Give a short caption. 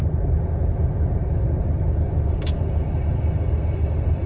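Steady low rumble inside a parked car's cabin.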